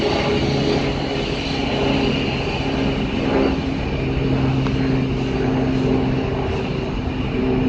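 Class 707 electric multiple unit pulling away from the station, its traction motors giving a steady hum of several low tones. The sound cuts off abruptly near the end.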